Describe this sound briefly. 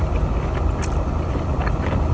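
A person chewing a fried chicken tender, with faint wet clicks of mouth sounds over a steady low rumble inside the car.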